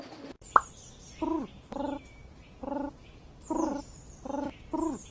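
Pigeons cooing: a run of about seven short, low hooting notes, some falling at the end, roughly two a second. There is one sharp squeak about half a second in, and faint high falling whistles over the coos.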